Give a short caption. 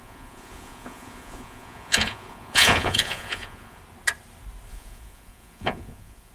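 Wooden sliding window panels being slid along their tracks, with a series of knocks and thuds as the frames meet and stop.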